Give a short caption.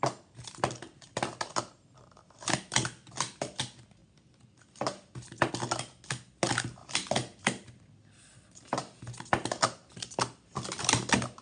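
Plastic sport-stacking cups clacking together and tapping down on a stack mat as they are stacked up and collapsed.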